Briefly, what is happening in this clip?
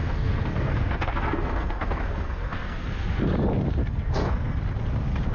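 Wind buffeting a helmet-mounted camera microphone on a fast mountain bike descent, with tyres running over a loose gravel and dirt trail and the bike knocking and rattling over bumps.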